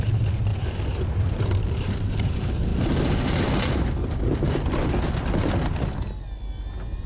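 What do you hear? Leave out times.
Pickup truck running in reverse while a rear-facing Sno-Power plow blade pushes and scrapes a load of snow.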